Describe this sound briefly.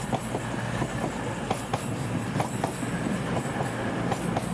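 A train passing close by, its wheels clattering over the rail joints in a dense run of clicks.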